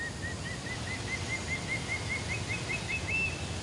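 A faint bird call: a run of short notes that quicken and climb slightly in pitch, ending with one higher note, over a low ambient hum.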